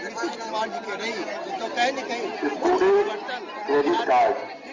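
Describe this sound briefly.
Speech: a man talking, with chatter from other voices around him.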